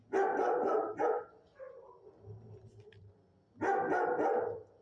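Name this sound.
dog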